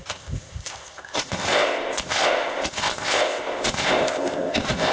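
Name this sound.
gunshot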